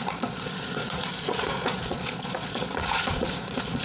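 Paper-and-plastic packaging of a small cup of Yukgaejang instant noodles crinkling and tearing as it is peeled open by hand, in a run of quick, irregular crackles.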